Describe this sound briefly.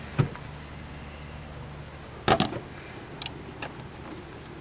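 Irregular sharp knocks and clicks, about a dozen, from hand-held camera handling and bumps against a fiberglass boat's hatches and deck.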